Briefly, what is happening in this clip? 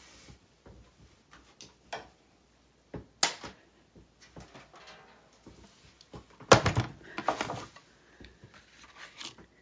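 Paper sticky notes being peeled off a pad and pressed down over a thin metal cutting die on cardstock: short bursts of paper tearing and rustling with light taps, separated by quiet pauses.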